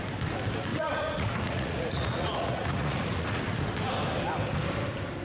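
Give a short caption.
Indistinct voices of players and onlookers talking and calling out on an indoor basketball court, with a basketball bouncing on the hardwood floor now and then.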